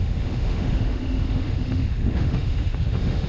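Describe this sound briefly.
Mountain bike riding along a rough dirt trail: wind rumble on the rider's microphone, with the bike rattling and clattering over the bumps throughout.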